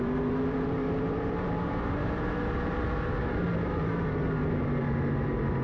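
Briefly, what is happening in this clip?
Race car engine heard from inside the cockpit at racing speed.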